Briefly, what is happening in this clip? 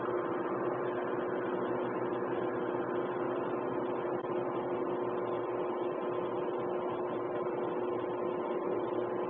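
Steady hum with a few held tones over an even hiss, the hiss swelling and easing slowly a couple of times.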